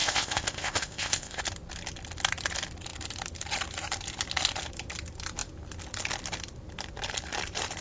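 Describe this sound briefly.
Plastic wrapper of a trading-card pack crinkling and tearing as it is pulled open by hand, a dense run of crackles and rustles.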